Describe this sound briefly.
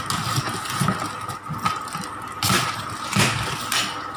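Clear plastic air-column packaging rustling and crinkling as a white pot is worked out of it.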